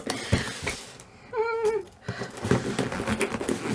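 A cardboard box being worked open by hand: scattered scraping and rustling clicks, with a short, wavering, strained vocal whine about one and a half seconds in.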